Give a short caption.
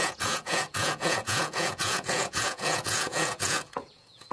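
Hand saw cutting through wood in quick, even back-and-forth strokes, stopping briefly a few times before starting again.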